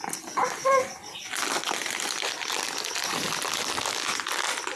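A plastic snack-cracker wrapper crinkling as a baby grips and mouths it, with a short baby vocalisation about a second in.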